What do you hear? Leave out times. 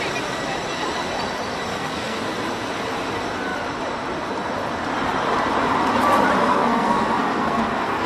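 Busy outdoor ambience: indistinct voices and chatter over a steady rushing background noise.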